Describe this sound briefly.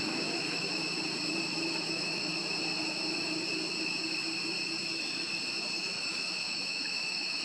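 Steady outdoor insect chorus: several constant high-pitched shrill tones over a soft hiss, with a few faint clicks.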